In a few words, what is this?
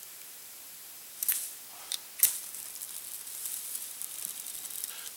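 fire steel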